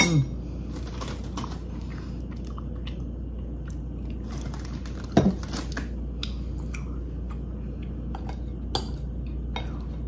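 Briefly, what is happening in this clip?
Close-up eating sounds: chewing cake and ice cream, with a metal spoon clinking and scraping in a glass bowl.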